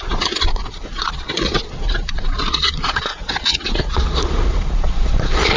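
A T15 Torx screwdriver backing small screws out of a plastic fan housing: faint, irregular clicks and scrapes, with a sharper click about a second in and another near four seconds.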